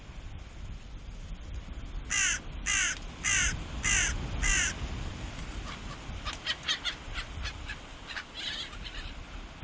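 Seagull calling: five loud, downward-falling calls about half a second apart, then a run of shorter, fainter calls. A steady low rumble of wind and waves runs beneath.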